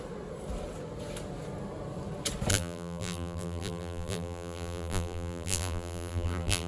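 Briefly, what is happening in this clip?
Steady hum inside a Mowrey hydraulic elevator cab, broken by about half a dozen sharp clicks and knocks.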